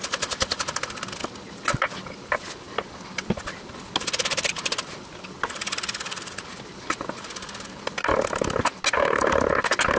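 Chef's knife chopping vegetables on an end-grain wooden cutting board: quick runs of rapid taps of the blade on the wood, with short pauses between runs. Near the end the chopping gets denser and louder as garlic is minced.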